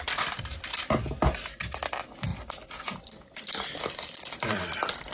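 Clear plastic blister packaging crinkling and crackling as it is bent and pulled to free a toy rifle accessory, in irregular sharp cracks, the loudest about a second in.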